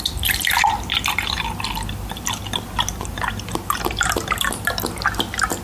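Juice poured from a carton into a glass: a quick, irregular run of small gurgles, drips and splashes, with a louder cluster about half a second in.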